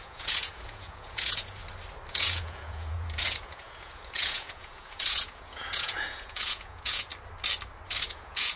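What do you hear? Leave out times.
Ratchet wrench clicking in repeated short strokes as it winds off the freshly loosened oil filter housing cap.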